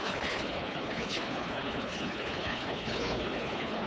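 Outdoor backyard ambience: a steady faint background hiss with a few brief bird chirps in the first half.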